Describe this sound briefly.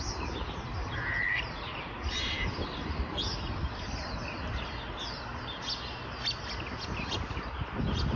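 African grey parrot making a scattered string of calls: short whistles that glide up or down in pitch, chirps and clicks, with pauses between them.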